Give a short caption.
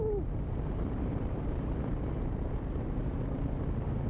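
Harley-Davidson Low Rider ST's Milwaukee-Eight 117 V-twin idling.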